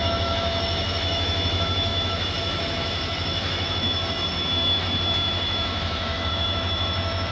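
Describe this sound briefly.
Indian Railways WDG-4 diesel locomotive (EMD two-stroke V16) passing with a container train: a steady high whine over a low pulsing engine throb, louder as it comes alongside.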